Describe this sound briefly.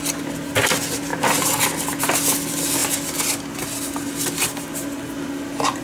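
Paper rustling and the light clicks and taps of plastic ink pads and craft tools being handled on a cutting mat, over a steady low hum.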